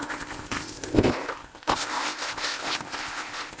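Pond water splashing and sloshing around a floating stack of rigid foam insulation boards as a person climbs onto it, with a brief louder splash about a second in.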